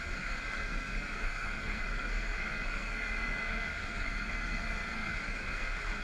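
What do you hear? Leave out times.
BMW F650GS motorcycle engine running steadily at cruising speed on a gravel road, with wind rumbling on the handlebar-mounted camera's microphone.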